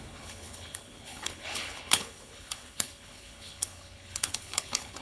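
Irregular light clicks and taps from hands handling printed plastic packaging film and a photoelectric mark sensor on a packaging machine, the sharpest about one and a half seconds in, over a faint steady hum.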